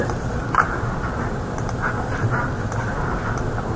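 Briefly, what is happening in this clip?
A computer mouse clicking a few times.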